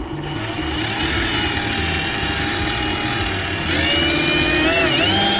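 Cordless drill boring a pilot hole through a truck's sheet-metal firewall, its motor whining steadily. The whine climbs in pitch about three and a half seconds in, sags briefly as the bit bites, and cuts out for a moment near the end.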